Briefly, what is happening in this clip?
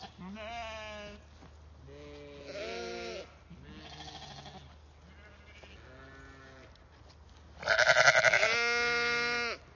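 Zwartbles sheep bleating, about a dozen calls from different animals one after another.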